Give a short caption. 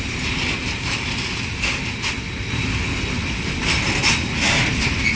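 Long rake of Eaos open freight wagons rolling past at close range: a steady rumble of wheels on the rails with a thin, high squeal from the wheels.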